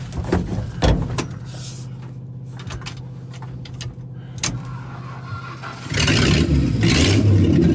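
A vehicle engine heard from inside an old pickup's cab as it moves: a steady low hum with scattered rattles and knocks, then the engine gets much louder about six seconds in.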